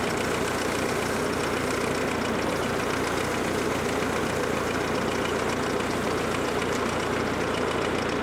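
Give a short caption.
Tractor engine idling steadily and close by, while the garlic bulbil seeder mounted on it is being filled.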